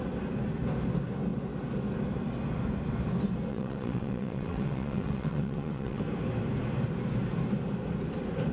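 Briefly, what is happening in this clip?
Empty wind-turbine freight cars rolling steadily past at speed: a loud, continuous rumble of steel wheels on the rails.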